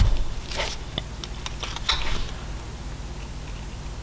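Whittling knife slicing into basswood: a few short cutting strokes, the loudest about two seconds in, then a pause.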